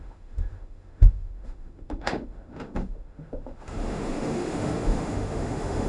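Knocks and clunks of a sliding roof hatch in a motor yacht's hardtop being pulled shut by hand by its chrome handle and latched. About three and a half seconds in, a steady hiss starts.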